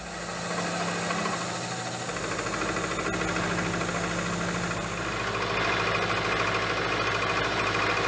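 Milling machine running with an end mill cutting a slot in a metal plate: a steady machine hum under a harsh cutting noise that gets stronger about five and a half seconds in.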